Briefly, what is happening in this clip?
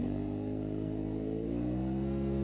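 2017 Polaris RZR Turbo's turbocharged twin-cylinder engine running under throttle, its pitch rising through four pulls and dropping sharply each time the throttle is lifted.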